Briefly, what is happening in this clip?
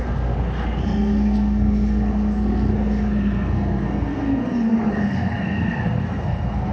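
JR West 225-5100 series electric train rolling slowly through a station, heard from inside the driver's cab.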